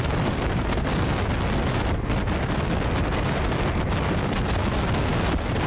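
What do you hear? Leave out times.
Loud, steady wind rush buffeting the microphone at the open door of a fast-moving passenger train, mixed with the train's own running noise.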